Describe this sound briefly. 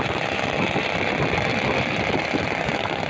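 Motorcycle engines running steadily while riding, heard from on a moving motorcycle, mixed with road and wind noise.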